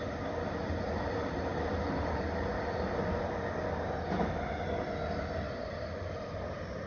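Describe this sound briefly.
Vancouver SkyTrain Millennium Line train running along the guideway: a steady rumble with several held whining tones from its linear induction motor drive.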